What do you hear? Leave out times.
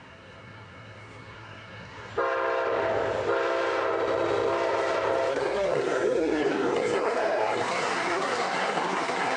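Amtrak passenger train passing at speed, its rumble growing as it approaches.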